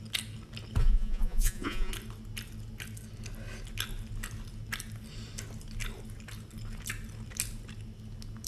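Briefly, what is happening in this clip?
Close-up eating sounds: wet chewing, mouth smacks and crisp crunchy bites of fried Indian snack food eaten by hand.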